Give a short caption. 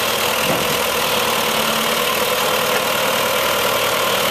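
John Deere 2650 tractor's four-cylinder diesel engine running steadily as it drives and works the front loader, its engine speed shifting a few times.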